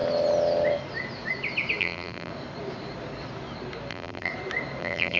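Yellow-rumped cacique singing two matching phrases, each a few short notes and then a quick run of higher notes, about a second in and again near the end. A loud steady drone stops about a second in, and a faint high ticking runs underneath.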